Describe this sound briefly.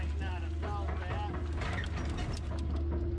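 Diesel engine of an old 150–160 class Kobelco excavator running steadily under load, heard from inside the cab, with hydraulic whining that rises and falls as the boom and bucket work.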